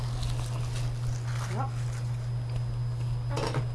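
A man biting into and chewing a paper-wrapped shrimp sandwich, with faint clicks and rustles of food packaging and plastic utensils at the table, over a steady low hum. A brief louder burst comes near the end.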